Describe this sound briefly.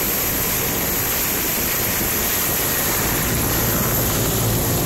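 Military helicopter running on the ground close by, a loud steady turbine whine over the choppy beat of the rotor, with rotor wash blowing across the microphone.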